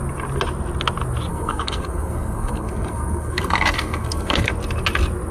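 Plastic flap and cap of a camper van's clean water filler being handled: a series of light plastic clicks and rattles, with the flap shut near the end.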